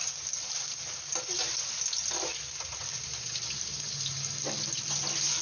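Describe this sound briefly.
Raw chicken pieces sizzling in hot oil in an aluminium karahi, with a metal slotted spoon scraping and clinking against the pan as the pieces are turned.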